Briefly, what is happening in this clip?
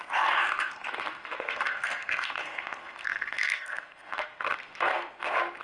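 A man panting and sucking air in short hissing breaths through an open mouth, a reaction to burning chili heat after ghost-pepper-spiced eggs, with scattered sharp mouth clicks between breaths.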